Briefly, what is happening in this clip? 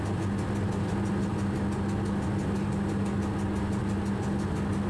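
Electric train heard from its cab while running: a steady deep hum with a constant drone under it, over an even rumble of wheels on rail.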